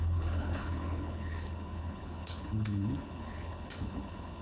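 A person sipping hot soup from a metal ladle, with a few sharp clicks of lips smacking as he tastes it and a brief murmur about halfway through.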